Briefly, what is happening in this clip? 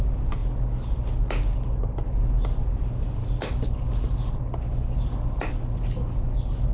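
Odenwolf W Sow Catcher fixed-blade knife hacking at a wooden stick to carve a pointed stake end.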